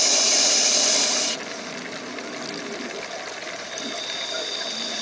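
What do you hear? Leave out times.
Scuba regulator breathing underwater.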